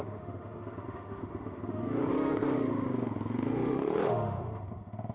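Small four-stroke pit bike engine revving as the bike pulls away on dirt. The revs climb about two seconds in, rise again near four seconds, then drop and fade as it moves off.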